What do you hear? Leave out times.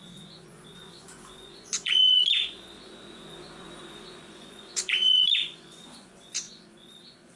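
Prinia (prenjak) calling loudly.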